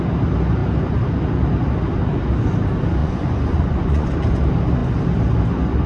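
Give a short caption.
Steady low background noise with no distinct events, even throughout.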